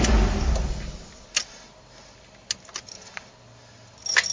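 A car engine running and then shutting off, dying away over about the first second. A few light clicks follow, then a jangle of keys near the end, as with an ignition key being turned off and pulled out.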